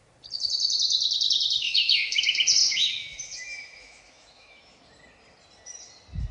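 A small songbird singing a fast trill of rapid repeated notes that steps down in pitch, lasting about three seconds, followed by fainter chirps. A short low thump comes near the end.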